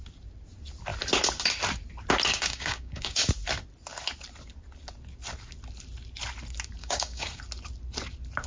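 Red jelly slime being poked and squeezed by fingers, giving clusters of sharp pops and clicks, busiest from about one to three and a half seconds in, with a few more later.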